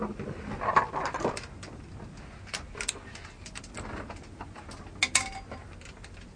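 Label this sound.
carabiner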